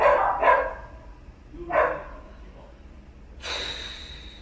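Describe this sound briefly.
A dog barking off-camera: a quick run of six short barks.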